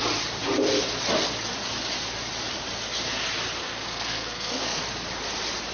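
Milking parlour machinery running: a steady hum with an even hiss over it, broken by a couple of short clatters about half a second in.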